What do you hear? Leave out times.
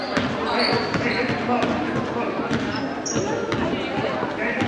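Basketball game sounds in a gymnasium: a ball bouncing, short high sneaker squeaks on the hardwood floor and crowd voices echoing in the hall.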